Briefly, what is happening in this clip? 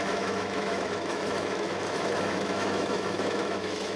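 Benchtop drill press motor running steadily with a hum while holes are drilled in plywood parts.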